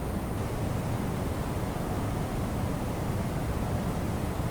Ascolto il tuo cuore, città. I listen to your heart, city. Several chapters **SCROLL DOWN FOR ALL RECORDINGS** - High summer stille round midnight in the time of COVID19 Soundscape
"High summer stille round midnight in the time of COVID19" Soundscape
Chapter CLXXIX of Ascolto il tuo cuore, città. I listen to your heart, city
Sunday, August 24th 2021; more then one year and four months after emergency disposition (March 10th 2020) due to the epidemic of COVID19.
Start at 00:11 a.m. end at 00:58 p.m. duration of recording 47'00''.
Piemonte, Italia, 24 July 2021, ~00:00